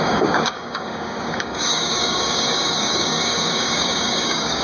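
Cordless electric ratchet whirring steadily for about three seconds, from about two seconds in, as it spins out an 8 mm ignition-coil bolt. A single click comes about half a second in.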